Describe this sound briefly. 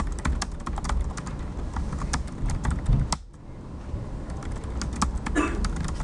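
Fast typing on a computer keyboard: keystrokes clicking in quick runs, broken by several short pauses.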